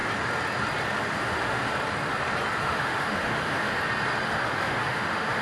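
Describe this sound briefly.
HO scale model freight train running steadily along the track, its diesel locomotives and cars making an even, continuous running noise.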